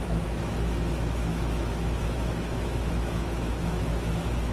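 Steady low electrical hum with a faint hiss over it.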